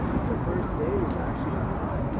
Embassy of the Russian Federation - "Stop Putin, Stop the War!"